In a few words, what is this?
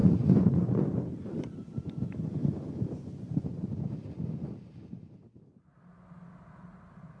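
wind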